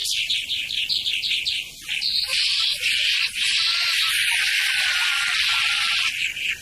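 Small birds chirping and twittering: a quick run of high chirps, then a louder, dense twittering from about two and a half seconds in that breaks off briefly near the end before the chirps return.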